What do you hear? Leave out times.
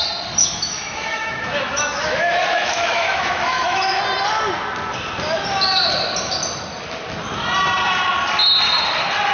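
Basketball game sounds in an echoing gym: a ball bouncing on a hardwood court amid players' calls and shouts, with a couple of short high squeaks or whistles.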